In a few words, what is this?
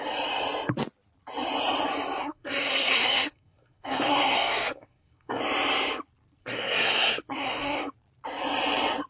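barn owl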